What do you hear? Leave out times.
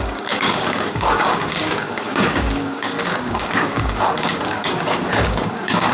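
Metal spoon stirring a thick, wet vegetable soup in a metal pot.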